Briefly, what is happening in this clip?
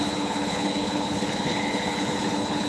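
Flat prestressing duct production line (plastic extruder and corrugator with its travelling mould blocks) running: a steady machine noise with several constant whining tones.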